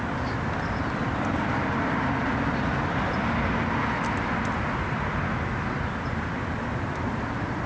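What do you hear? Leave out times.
Distant road traffic.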